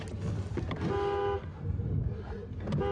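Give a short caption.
Car horn sounding in repeated blasts, two tones at once.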